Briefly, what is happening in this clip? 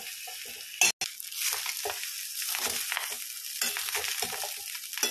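Egg fried rice frying in a metal pan, sizzling steadily while a metal spoon stirs and scrapes it against the pan in irregular strokes.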